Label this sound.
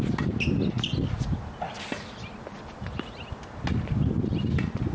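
tennis racket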